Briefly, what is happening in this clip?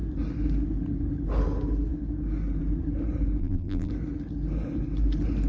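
Mountain bike on a forest road: a steady low rumble of wind on the microphone over tyre noise.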